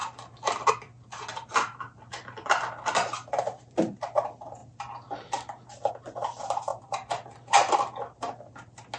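Irregular light clicks and rustling as a 3D-printed plastic display enclosure and its wiring are handled and pressed into place.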